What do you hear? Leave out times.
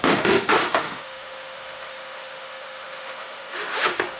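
Cardboard product boxes and a padded carrying case being handled while unpacking: rustling, sliding and light knocks in three irregular bursts, with a faint steady hum underneath.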